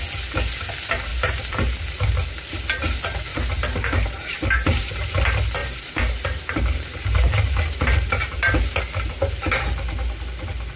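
Chopped ginger and garlic sizzling in hot oil in a stainless-steel kadai while a steel spoon stirs them, scraping and clinking against the pan. Sharp clicks are scattered throughout, the loudest about four and a half and nine and a half seconds in.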